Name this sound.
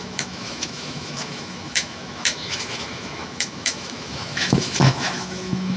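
pliers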